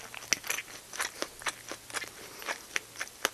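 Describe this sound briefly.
Close-miked chewing of a mouthful of meat-wrapped rice ball (niku-maki onigiri: rice rolled in pork belly), with the lips closed: a dense run of small wet mouth clicks and smacks.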